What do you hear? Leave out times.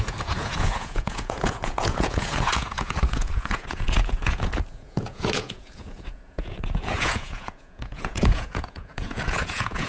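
Clear plastic packaging and a cardboard pen holder crinkling and rustling as they are handled, with irregular clicks and knocks of felt-tip pens being slid back into their holder.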